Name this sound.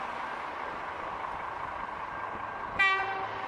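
train horn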